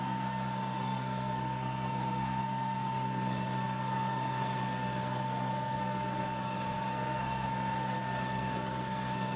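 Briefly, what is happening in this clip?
Four-wheel farm tractor engine running at steady revs under load while towing another tractor through mud, close up, with a constant high whine over the engine note.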